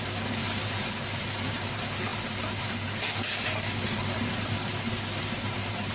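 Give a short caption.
Vegetables and noodles frying in non-stick pans while wooden spatulas stir and scrape them, over a steady low hum.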